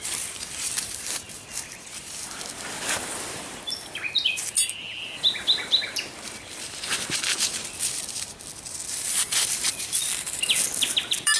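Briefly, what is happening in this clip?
Gloved hands digging in dry soil among rusty scrap metal: scraping of earth and repeated small clinks and knocks of the metal pieces. A songbird sings in short, scattered phrases over it.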